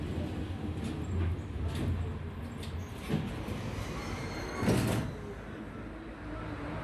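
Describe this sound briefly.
Inside a V3A-93-M tram slowing to a stop.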